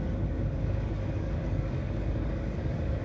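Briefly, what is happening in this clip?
Steady low rumble of a ship's engine, with a constant droning hum that does not change.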